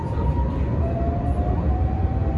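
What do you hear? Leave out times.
BART Legacy A2 car pulling away and accelerating.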